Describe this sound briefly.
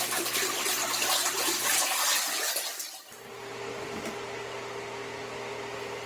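Kuppet 8 lb single-tub portable mini washing machine on its wash cycle.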